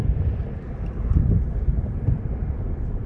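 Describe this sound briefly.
Wind buffeting the microphone: a low, uneven rumble that rises and falls in gusts.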